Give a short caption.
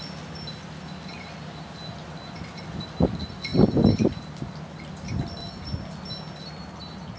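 Wind chimes tinkling lightly at a few fixed high pitches over a steady low hum.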